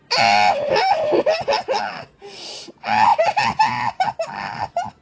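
A young woman laughing.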